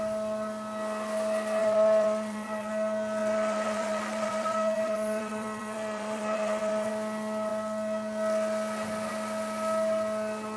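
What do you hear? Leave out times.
Haas VF-4SS vertical machining center cutting aluminium with a carbide end mill in a heavy high-speed waveform roughing pass: a steady high cutting whine with overtones over a lower hum, and the hiss of flood coolant spray. The whine swells and eases a little in loudness as the tool moves through the pocket.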